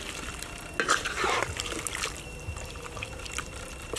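Wooden spatula stirring a thick fish soup in a pan, with wet sloshing and light knocks of the spatula against the pan; the sharpest knock comes about a second in.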